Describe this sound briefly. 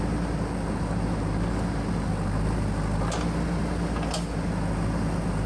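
Diesel engine of a JCB 3DX backhoe loader running steadily under load while the backhoe digs.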